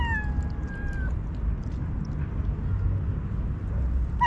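Kitten meowing twice: a thin, high call about a second long that slides down in pitch, then a louder one near the end.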